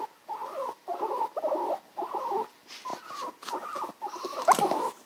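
Guinea pig making a string of short, soft calls, about two a second, with one louder, sharper call near the end.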